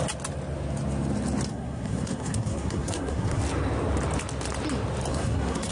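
Clear plastic wrapping crinkling and crackling in short bursts as it is pulled off a plastic bottle packed with plant cuttings, over a steady low hum.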